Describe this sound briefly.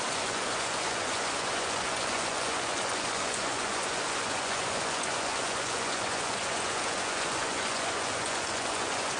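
Steady rain falling: an even hiss with scattered small drop ticks.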